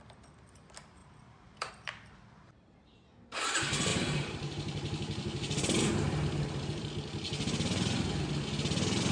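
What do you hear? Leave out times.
A few clicks.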